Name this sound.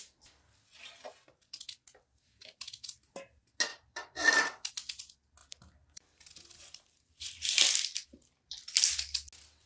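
rustling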